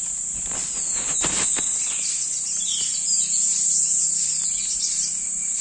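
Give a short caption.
Steady high-pitched drone of insects.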